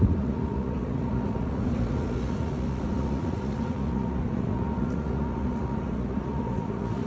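Steady low rumble of a large factory hall, with a faint steady whine over it and a short click near the end.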